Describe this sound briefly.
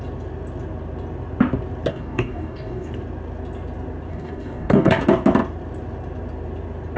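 A person biting into and chewing a fried mini hotdog.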